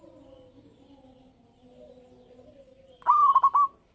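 Zebra doves (perkutut) calling. One loud phrase comes about three seconds in: a rising note, then a quick run of three or four short notes. Fainter, lower drawn-out calls run underneath.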